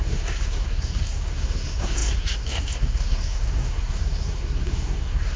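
Outdoor ambience: birds chirping faintly over a steady low rumble, with a quick series of three or four shrill squeaks a little over one and a half seconds in.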